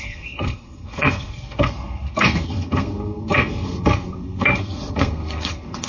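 Hydraulic trolley jack being pumped by its long handle, with a sharp clack on each stroke about every half second.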